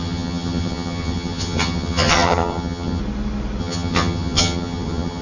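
Steady low electrical hum with hiss. It is broken by a few light clicks and taps, with one short rustling noise about two seconds in.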